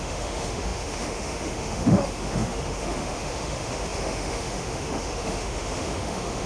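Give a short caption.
Small sea waves washing and splashing over rocks at the shoreline, with a few brief louder splashes, and wind on the microphone.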